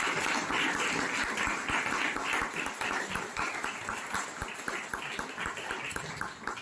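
Audience applauding, loud at first and gradually dying down to a few scattered claps near the end.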